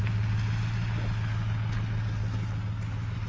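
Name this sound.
truck engine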